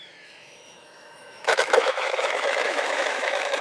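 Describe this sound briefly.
XFly T-7A Red Hawk's 64mm electric ducted fan whining faintly with gliding pitch.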